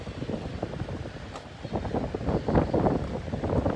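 Close handling noise: a plastic DVD case being turned over and gripped near the microphone, with irregular crackles and rustling that grow louder in the second half, over a low rumble of air on the microphone.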